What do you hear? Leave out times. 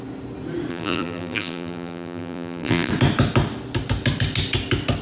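Hard-boiled egg being cracked for peeling.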